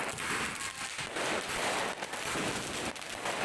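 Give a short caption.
Aerial fireworks bursting overhead into crackling sparks, a dense run of sharp pops and bangs.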